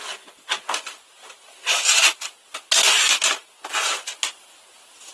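Handling noise of power-supply test leads with crocodile clips being picked up and moved across a wooden worktop: short rustles and light clicks, the loudest a sharp click about two and a half seconds in.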